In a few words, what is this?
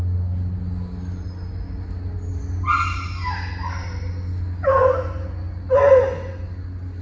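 dog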